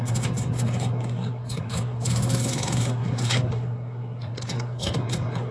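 Sharpie marker tracing around a wrench on cardboard: faint scratching in short strokes with brief pauses.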